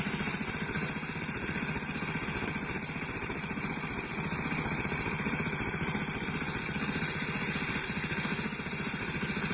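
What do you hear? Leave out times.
Small engine of a rice threshing machine running steadily.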